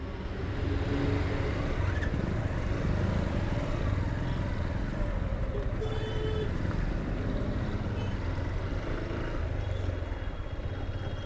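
Honda Hornet 160R's single-cylinder engine running, first at a standstill and then pulling away, with a steady low rumble and road noise. A short horn beep sounds about five and a half seconds in.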